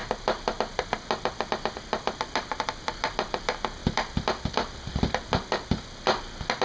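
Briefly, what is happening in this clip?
Fingertips tapping on a clear textured plastic sheet.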